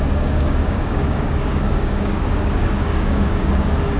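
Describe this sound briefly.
Diesel engines of city buses idling, with passing road traffic: a steady low rumble with a wavering engine hum.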